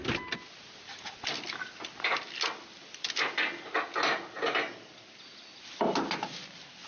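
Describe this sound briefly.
Ratchet tie-down straps being worked loose.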